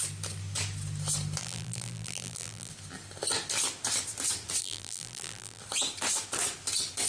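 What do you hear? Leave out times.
Tarot cards being shuffled by hand.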